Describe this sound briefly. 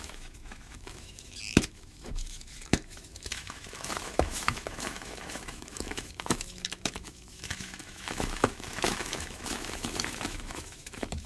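Bare hands crushing and crumbling chunks of gym chalk into powder: dry, gritty crunching with a constant run of irregular crackles and a few louder snaps as bigger pieces break.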